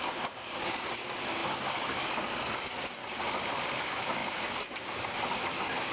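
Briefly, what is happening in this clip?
Two-head twist-off (ROPP) capping machine for aluminium caps running.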